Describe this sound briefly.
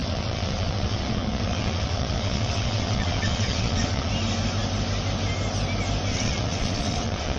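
Steady low drone of a diesel locomotive engine, the WDP4D, running as it pulls away into the distance, with faint bird chirps over it.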